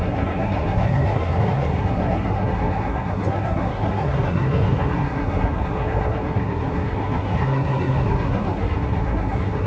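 Sand dredger's engines and pump machinery running steadily while sand-and-water slurry pours from the discharge pipe into a barge's hold, with a deep hum that swells about every three seconds.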